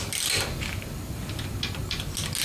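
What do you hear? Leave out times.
Ratchet clicking in short runs as a rocker arm adjusting nut on a Chevy 350 small-block is turned.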